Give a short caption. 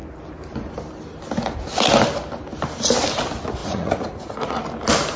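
Fingers picking, tapping and scraping at the lid edges of a pink cardboard Crumbl cookie box as it is worked open. The clicks and scrapes come scattered.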